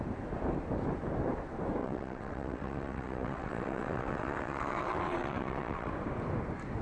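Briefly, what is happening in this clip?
Wind rushing over a bike-mounted action camera's microphone while riding a bicycle along a street, with tyre and road noise underneath.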